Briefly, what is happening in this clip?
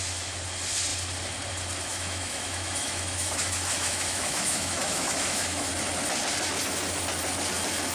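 Three EMD SD40-2 diesel-electric locomotives, each with a turbocharged two-stroke V16, approaching with a freight train.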